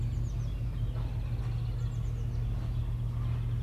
Pelouse Lamartine, Aix-les-Bains, France - Parc périurbain
Sous un résineux de la pelouse arborée, on retrouve les oiseaux caractéristiques des parcs et jardins, le bavard serin cini et le modulent verdier. Enrobage grave des bruits de moteurs, bateaux, motos, avions .... cette pelouse va servir de camping pour le festival Musilac. Elle est très fréquentée comme lieu de détente.
2 July 2022, 10:40